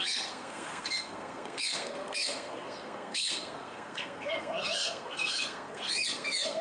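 Rose-ringed parakeets calling: about a dozen short, sharp, high-pitched screeches at irregular intervals, each rising and falling quickly in pitch.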